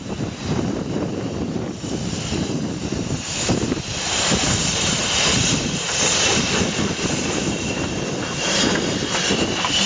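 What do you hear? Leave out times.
Furka Mountain Railway HG 3/4 narrow-gauge steam locomotive hauling its carriages past: steady rumble and knocking of exhaust and running gear.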